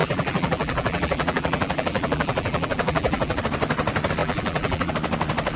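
Helicopter rotor blades chopping fast and steadily over a deep rumble.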